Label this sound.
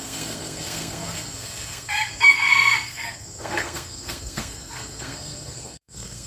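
rooster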